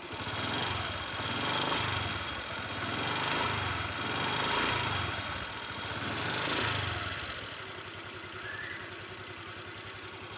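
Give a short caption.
Honda Vario 150 scooter's liquid-cooled single-cylinder engine idling.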